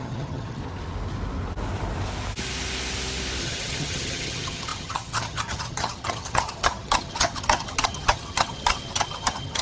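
Horse's hooves clip-clopping on a wet tarmac road as a pony pulls a cart, an even run of sharp strikes at about three to four a second. Before that there is a steady low rumble and hiss.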